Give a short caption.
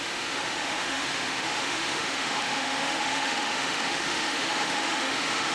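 Steady mechanical whir and hum of Super 8 film equipment's motor running.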